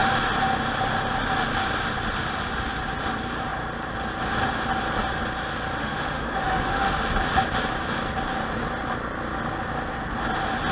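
Motorcycle engine running steadily while riding along a road, mixed with a steady hiss of wind and tyre noise.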